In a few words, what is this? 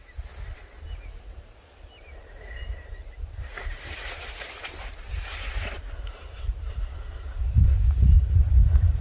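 wind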